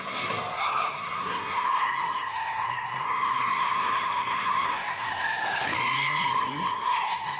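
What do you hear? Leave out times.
Saleen Mustang spinning donuts, its rear tyres squealing in one long, wavering screech. The engine revs up and down beneath it.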